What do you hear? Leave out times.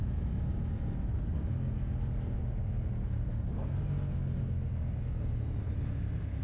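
Ducati Diavel's V-twin engine running under way.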